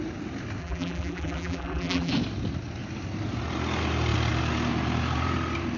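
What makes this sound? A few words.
tractor engine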